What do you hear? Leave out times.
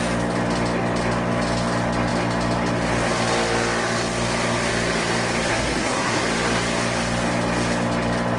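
Penagos PE1200 forage chopper running steadily with a constant low mechanical hum, its cutter chopping the green fodder being fed into it, with a hiss that rises and falls as the feed goes in.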